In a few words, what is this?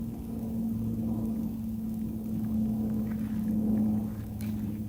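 fishing reel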